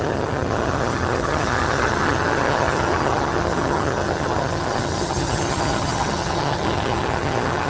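Steady city traffic rumble, with a whoosh of a vehicle passing that swells and fades about five and a half seconds in.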